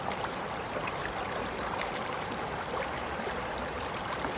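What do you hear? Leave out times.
Shallow river water running over stones and pebbles: a steady, even babbling rush with fine splashes.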